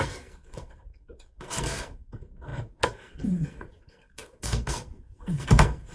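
A cardboard case being handled and opened by hand: irregular rubbing and scraping of cardboard, with a sharp knock near the end as the lid is lifted.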